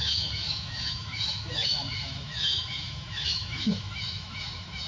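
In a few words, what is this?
monkey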